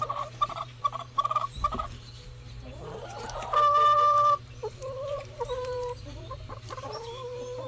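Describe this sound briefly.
Domestic hens clucking in runs of short calls.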